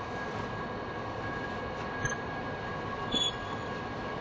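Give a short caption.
Union Pacific double-stack container train rolling past: a continuous rumble of steel wheels on rail with a steady high-pitched ring.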